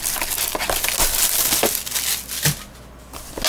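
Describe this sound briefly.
Cardboard trading-card boxes being handled and opened: packaging rustling, sliding and tearing, with scattered sharp knocks and clicks.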